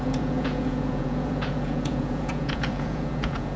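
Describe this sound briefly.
Computer keyboard keys and mouse buttons clicking.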